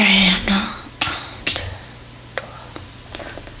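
A woman murmurs a short word in the first second, then a few faint, sharp clicks as a tarot deck is handled in her hands.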